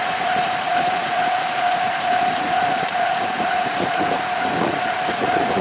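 Japanese railway level-crossing warning bell ringing, a single high tone repeating at an even, rapid pace. It signals that a train is approaching and the barriers are down.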